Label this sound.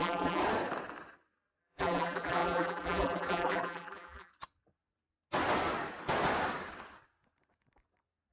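pistol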